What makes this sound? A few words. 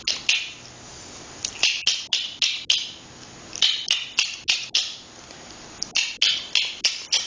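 clicking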